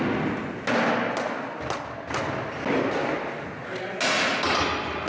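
Skateboards hitting a hard gym floor and wooden ramps: a string of sharp thuds and slaps, about one every half-second to second, echoing in a large hall.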